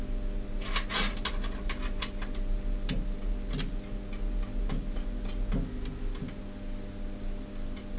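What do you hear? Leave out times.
A steady low electrical hum, with scattered clinks and knocks of steel rods being handled on a steel welding table.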